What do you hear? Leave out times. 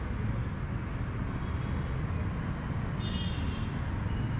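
Busy mixed city traffic of buses, motorcycles and auto-rickshaws: a steady low rumble of engines and tyres. Short vehicle horn toots sound again and again through it.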